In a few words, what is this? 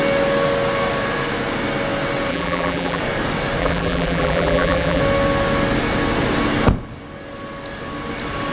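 machinery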